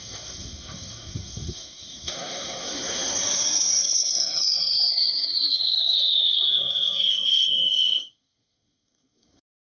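Potassium benzoate whistle fuel pressed into a 6 mm tube, burning in a static test: a couple of seconds of hissing and crackle as it lights, then a loud shrill whistle that falls steadily in pitch for about six seconds as the fuel burns down the tube, ending suddenly.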